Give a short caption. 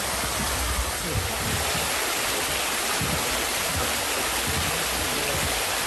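Small waterfall of a tufa spring, water falling from icicle-hung mossy rock and splashing into its pool, a steady, even rush of water.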